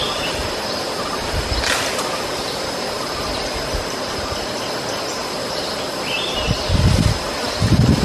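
Steady high insect drone of tropical forest, with one sharp snap about one and a half seconds in and a few low, muffled thumps near the end.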